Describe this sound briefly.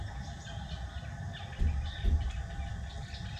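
Birds chirping with many short, scattered high calls over a steady low background rumble.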